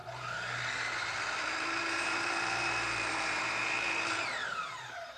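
Chop saw (compound miter saw) running and cutting through a piece of crown molding with a steady whine. About four seconds in, the trigger is released and the motor winds down with a falling whine.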